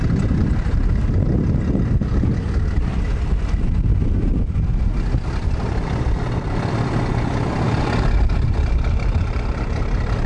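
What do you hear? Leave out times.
Several cars idling in a queue, a steady low engine rumble with no revving.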